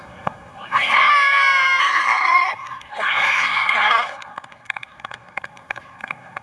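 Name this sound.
cricket players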